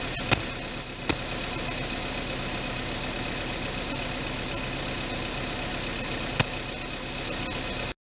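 A vehicle engine idling steadily, with a few sharp clicks over it, cutting off suddenly near the end.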